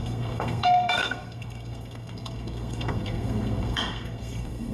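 Metal frying pans and utensils clanking on a gas stove: two ringing clangs about a second in and a smaller knock near four seconds, over a steady low hum.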